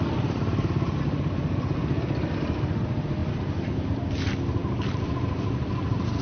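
A motor vehicle engine running steadily, a low rumble, with a few brief sharp sounds about four and four and a half seconds in.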